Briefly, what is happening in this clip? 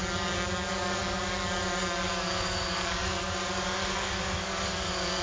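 DJI Phantom quadcopter's motors and propellers whining steadily, as picked up by the camera on board, with the pitch shifting slightly as the throttle changes.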